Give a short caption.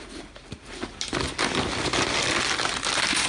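Plastic food packaging crinkling and a fabric backpack rustling as groceries, a packet of rice crackers and a bag of grapes, are handled and unpacked.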